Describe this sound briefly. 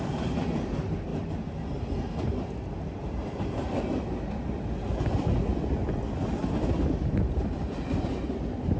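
Freight train cars rolling past close by.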